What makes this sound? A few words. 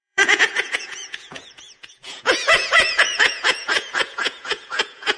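laughter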